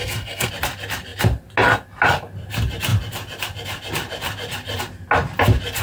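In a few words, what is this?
knife chopping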